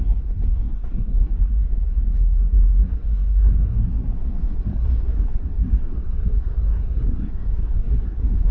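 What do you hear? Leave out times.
Toyota Land Cruiser 70's 1HZ straight-six diesel engine running steadily under way on a dirt forest road.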